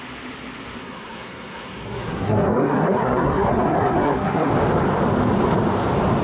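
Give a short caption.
Steady rain falling on the street.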